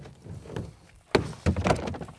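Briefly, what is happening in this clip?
Empty black plastic ballasted solar ground-mount trays knocking and scraping as they are lifted and set down on dirt and gravel: a run of separate hollow knocks.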